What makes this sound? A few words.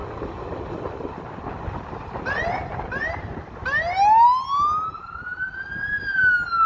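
siren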